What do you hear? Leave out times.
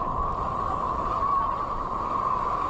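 Sea waves washing around a GoPro sealed in its waterproof housing, heard muffled.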